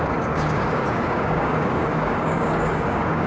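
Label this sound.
birds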